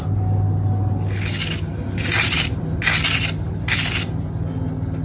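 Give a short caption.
A knife cutting through crisp, pan-fried kilka fish coated in corn flour, making four short crunching crackles in quick succession, with a low steady hum underneath.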